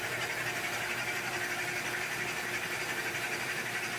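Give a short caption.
Toyota 2JZ inline-six engine being spun steadily on a Simtester engine test stand, turned by the machine rather than firing, with oil streaming off the crankshaft into the pan.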